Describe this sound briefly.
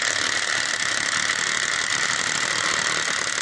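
Plarail battery-powered toy locomotive (Hiro) running along plastic track, its small motor and gears making a steady high whir.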